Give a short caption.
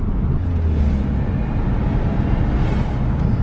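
Steady road noise of a moving car heard from inside the cabin: a low, even hum of tyres and engine.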